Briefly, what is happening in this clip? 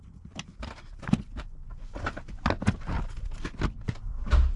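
Clicks and knocks of a Henry vacuum cleaner being handled and screwed back together.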